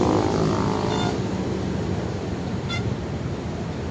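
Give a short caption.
Steady low rumble of city traffic and wind.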